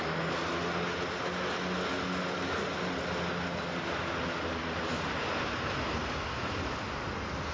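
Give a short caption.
A preserved railway vehicle running on the track.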